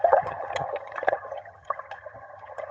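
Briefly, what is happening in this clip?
Water sloshing and gurgling around an action camera in a sealed dive case, heard muffled through the housing as it moves at the surface, with scattered small clicks and a few louder surges.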